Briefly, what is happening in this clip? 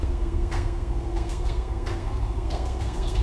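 Steady low hum and rumble with a faint held tone, broken by scattered light clicks.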